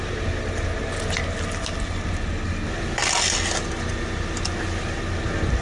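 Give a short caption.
A car tyre rolling over and crushing plastic objects.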